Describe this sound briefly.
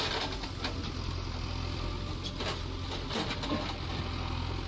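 JCB 3DX backhoe loader's diesel engine running steadily while the backhoe bucket digs into stony soil, with scattered scrapes and knocks of rock against the steel bucket.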